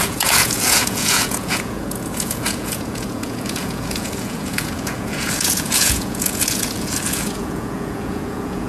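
A knife sawing through a crisp croissant on a wooden cutting board, the flaky crust crackling in two spells with a soft knock on the board in between.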